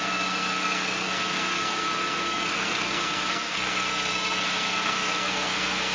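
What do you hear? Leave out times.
Fire engine's engine running steadily at idle, a constant hum with steady tones.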